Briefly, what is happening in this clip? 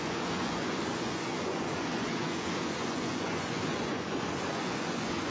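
Sawmill machinery running steadily: an unbroken mechanical din with a faint hum underneath.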